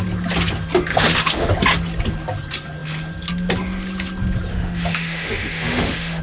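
Steady low hum from the boat's machinery, with water sloshing and scattered clicks and knocks. A stretch of hissing water comes about four and a half seconds in.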